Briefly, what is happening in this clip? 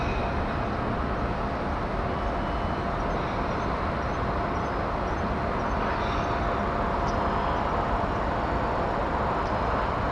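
Steady outdoor background noise: a constant low rumble with a faint steady hum and a few faint, short high chirps.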